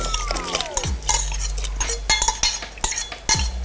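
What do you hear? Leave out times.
Steel bowl clinking and knocking against the rim of an aluminium pressure cooker as soaked red rice is tipped into boiling water.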